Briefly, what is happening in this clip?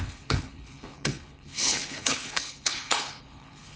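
Irregular sharp knocks and taps of metal cookie cutters and a spatula on a stone countertop while cookie dough is cut, with a few short rustles in between.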